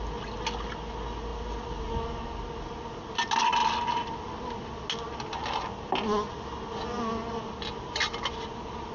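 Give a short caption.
Honeybees buzzing around their hive in a steady hum. Over it come several short clatters and sharp knocks of gear being handled at the hive.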